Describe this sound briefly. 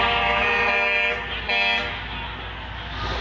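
Truck air horns sounding.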